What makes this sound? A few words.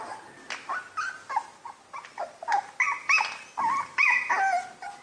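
dog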